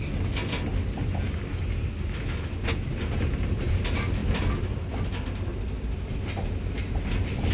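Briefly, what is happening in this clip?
ZCU30 diesel-electric locomotive heard from its cab as it rolls slowly through a rail yard: a steady low engine rumble with the wheels clacking and knocking over rail joints and switch points.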